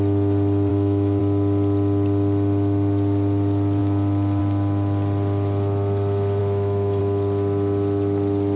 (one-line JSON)
{"title": "stolzembourg, SEO, hydroelectric powerplant, transformator", "date": "2011-09-18 14:44:00", "description": "Inside an upper tunnel of the SEO hydroelectric powerplant. The sound of a power transformator.\nStolzemburg, SEO, Wasserkraftwerk, Transformator\nIn einem höher gelegenen Tunnel des SEO-Wasserkraftwerks.\nStolzembourg, SEO, usine hydroélectrique, transformateur\nÀ l’intérieur du tunnel supérieur de l’usine hydroélectrique SEO. Le bruit d’un transformateur électrique.", "latitude": "49.95", "longitude": "6.18", "altitude": "298", "timezone": "Europe/Luxembourg"}